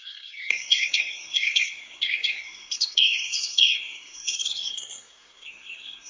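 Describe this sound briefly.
Songbirds chirping and singing.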